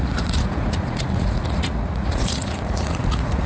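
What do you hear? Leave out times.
Fillet knife cutting a scaled fish on a glass cutting board: irregular sharp clicks and scrapes as the blade works along the backbone and through the ribs and scales, over a faint low rumble.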